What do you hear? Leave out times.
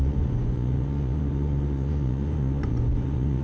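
Steady low hum over a faint background hiss.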